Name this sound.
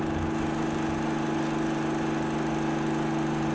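hum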